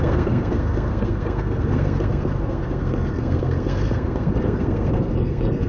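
Engines of vintage cars and a motorcycle running at low revs, a steady low rumble, as old cars roll slowly past in convoy.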